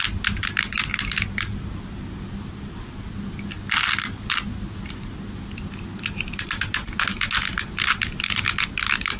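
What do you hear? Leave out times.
A 3×3 Rubik's cube's plastic layers turned by hand, clicking and clattering in quick runs.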